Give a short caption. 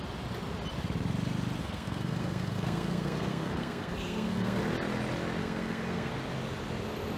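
Street traffic: a steady din of vehicles.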